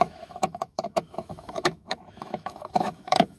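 An L-shaped T25 Torx key working a screw out of a car door's plastic trim handle: an irregular run of small metallic clicks and scrapes as the key turns and shifts in the screw head, the loudest about three seconds in.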